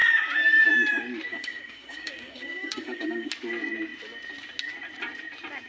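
A rooster crows once near the start, a single call about a second and a half long, over faint background voices.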